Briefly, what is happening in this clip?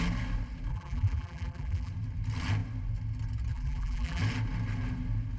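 Demolition derby car's engine running, heard from inside the gutted cab as a steady low rumble.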